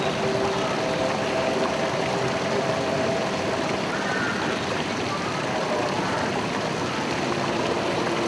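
Steady rush of running water, like a stream or waterfall, that does not let up.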